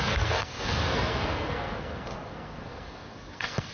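Aerial firework shells bursting: two sharp bangs about half a second in, then a long noisy wash of echo that slowly fades, then a quick run of three bangs near the end.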